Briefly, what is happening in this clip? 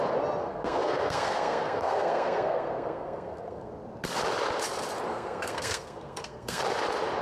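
Shotguns firing at sporting clays.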